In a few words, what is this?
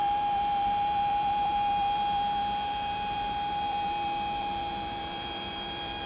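hydraulic pump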